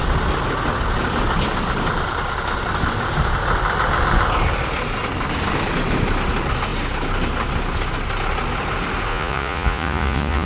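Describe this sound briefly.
Ashok Leyland tipper truck's diesel engine idling steadily.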